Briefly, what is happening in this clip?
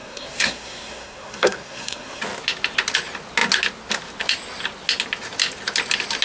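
Scattered sharp clicks and taps of hand tools and linkage parts as the shift cable is disconnected from a MerCruiser sterndrive engine's shift bracket.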